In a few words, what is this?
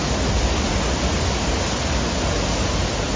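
waterfall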